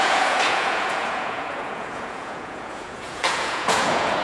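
Sharp knocks of hockey sticks and puck striking during an ice hockey game: two fainter ones near the start and two sharper ones about half a second apart near the end, over a steady hiss.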